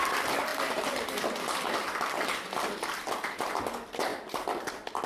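Applause from a crowd of children and adults: dense, steady clapping that thins into more separate claps near the end and then dies away.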